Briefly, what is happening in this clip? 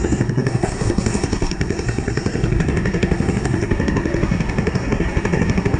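Honda Ruckus scooter with a swapped-in GY6 150cc engine idling through a straight-pipe exhaust: a steady, even, rapid putter.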